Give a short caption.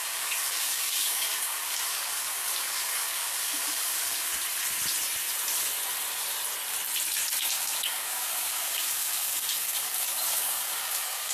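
Handheld shower head spraying water onto a cat's fur and into a bathtub: a steady hiss of running water, with scattered small drips and taps.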